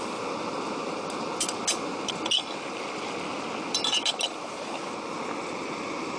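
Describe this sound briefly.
Metal camp cookware clinking.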